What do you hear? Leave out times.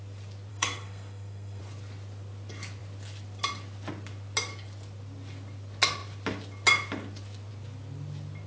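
A spoon clinking irregularly against a glass mixing bowl as a chopped salad is stirred with mayonnaise: about fifteen sharp, briefly ringing clinks at uneven intervals. A steady low hum runs underneath.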